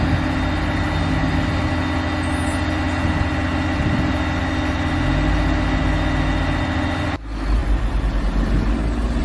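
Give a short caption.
HIMARS launcher truck's diesel engine running steadily at idle.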